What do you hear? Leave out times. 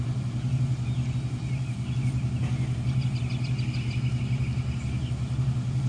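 A steady low mechanical hum.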